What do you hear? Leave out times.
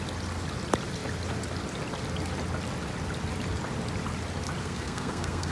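Steady rain falling on standing floodwater: an even hiss with scattered drop patter.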